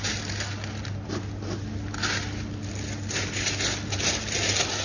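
Irregular rustling and crinkling noises, busiest in the second half, over a steady low hum.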